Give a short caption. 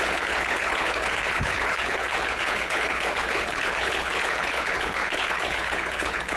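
Audience applauding steadily.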